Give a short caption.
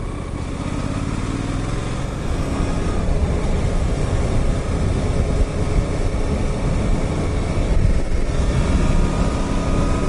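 Wind noise on the microphone over the Suzuki GSX-8S's parallel-twin engine while riding.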